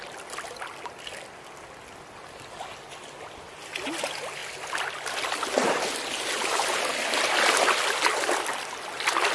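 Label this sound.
waves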